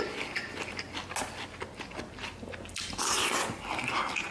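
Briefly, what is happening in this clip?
Close-up eating sounds: chewing mouthfuls of chili stir-fried octopus and rice, and sucking in strips of stir-fried vegetable from chopsticks. The sounds come in bursts with quieter pauses between them.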